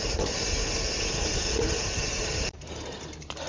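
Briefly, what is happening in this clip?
Gravel bike riding a rough dirt singletrack: tyre and rolling noise, with the bike rattling and knocking over bumps and roots.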